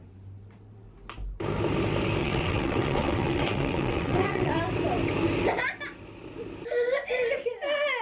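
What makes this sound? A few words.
blender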